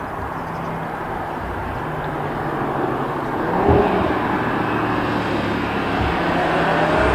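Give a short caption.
Audi TT RS Roadster's turbocharged five-cylinder engine with its sports exhaust, approaching at a steady, even engine speed.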